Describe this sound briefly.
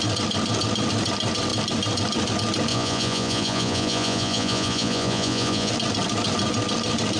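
Commercial planetary mixer running steadily, its whisk beating sponge cake batter in a stainless-steel bowl: an even motor hum with a steady whine.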